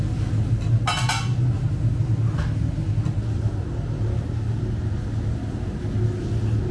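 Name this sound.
dishes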